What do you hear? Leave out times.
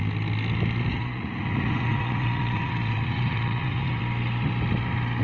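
Diesel tractor engine, a Farmtrac Champion, running steadily under load as it pulls a tillage implement across the field.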